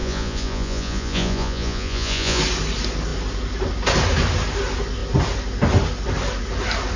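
Cleaning at a kitchen sink: water from the tap runs in short spurts, and two sharp knocks of objects against the sink or counter come a little past the middle.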